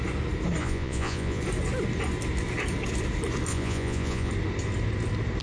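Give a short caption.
Young Great Bernese puppies whimpering and yipping faintly now and then, over a low steady rumble.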